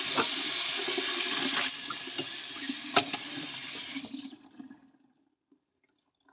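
Water running from a kitchen tap into the sink, with a few short knocks and clinks. The flow eases about one and a half seconds in and stops about four seconds in.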